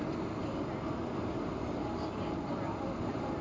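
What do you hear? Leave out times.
Cabin noise aboard a Boeing 747 taxiing after landing: a steady rumble from the jet engines and airframe.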